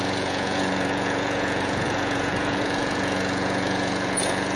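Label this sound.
lawn mower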